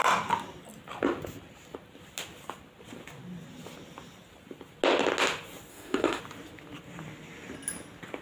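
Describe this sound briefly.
Close-up crunching and chewing of hard, brittle pieces of baked edible clay.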